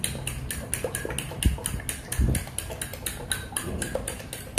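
Fork beating eggs in a ceramic bowl: quick, even clinks of metal on the bowl, about four to five strokes a second, stopping abruptly.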